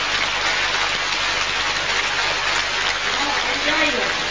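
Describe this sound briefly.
Large audience applauding.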